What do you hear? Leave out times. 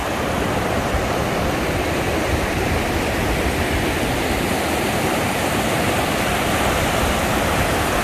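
Mountain creek rapids rushing steadily over flat rock ledges.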